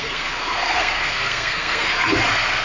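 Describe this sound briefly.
Chicken pieces frying in oil in a kadai, sizzling while a metal slotted spatula stirs and scrapes them round the pan.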